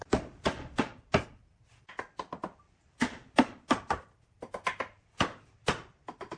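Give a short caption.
Repeated sharp wooden knocks, often in quick pairs or triples, as the top rail is driven down onto the tenons of a wooden bed-frame panel.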